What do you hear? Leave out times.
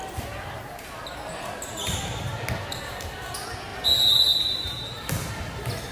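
Volleyball in a large gym hall.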